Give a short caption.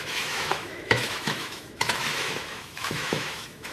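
Wooden spoon stirring dry bath salts (Epsom salt mixed with dried flowers) in a plastic mixing bowl: a gritty scraping rustle in repeated strokes, with a few sharp knocks of the spoon against the bowl.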